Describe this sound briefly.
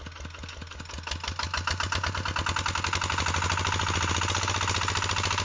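Single-cylinder diesel engine of a Kubota-type two-wheel walking tractor pulling a loaded trailer, running with a rapid, steady putter.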